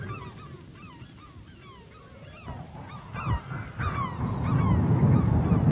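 A flock of birds calling, many short calls overlapping one another, with a low rumble swelling in over the last second or two.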